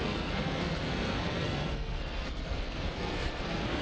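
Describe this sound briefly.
Düden Waterfall in flood, swollen with muddy water after heavy rain, plunging over the sea cliff: a loud, steady rush of falling water.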